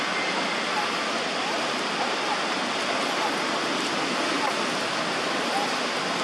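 Steady hiss of outdoor background noise, with a few faint short chirps and a single sharp click about four and a half seconds in.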